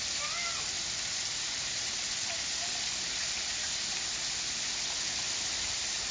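Heavy rain and hail pelting down hard and steadily: a dense, even hiss that does not let up.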